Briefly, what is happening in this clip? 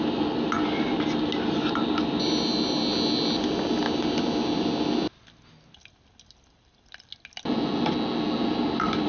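Saucepan of water simmering on the hob, bubbling steadily with a few small ticks and pops.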